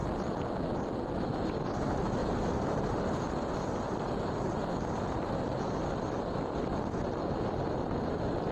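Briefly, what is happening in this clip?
RC flying wing's motor and propeller running steadily in flight, heard from its onboard camera and mixed with wind rush over the airframe, with a faint steady high whine.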